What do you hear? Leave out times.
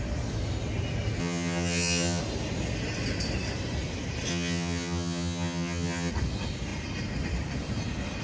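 Double-stack intermodal container train rolling past: a steady, heavy rumble of well-car wheels on the rails.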